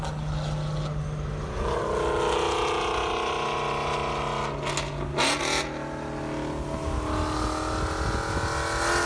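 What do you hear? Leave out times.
A Ford Mustang GT's 5.0 V8 running through long-tube headers and a Corsa Extreme axle-back exhaust, heard from a car alongside while driving.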